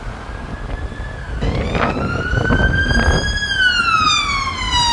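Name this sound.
siren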